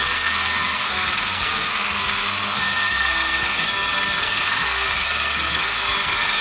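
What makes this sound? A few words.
toy motor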